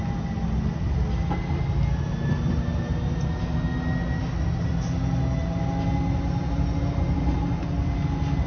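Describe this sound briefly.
Interior of a Siemens Avanto electric tram-train running along the track: a steady low rumble of wheels on rail with the electric traction drive's whine on top.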